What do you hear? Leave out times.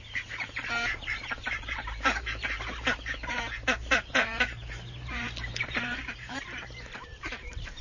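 Ducklings peeping.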